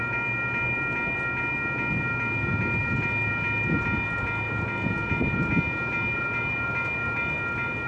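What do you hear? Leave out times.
Railroad crossing bell ringing steadily as a train of tank cars rolls slowly past, with a low rumble and scattered clicks of the wheels over the rail joints.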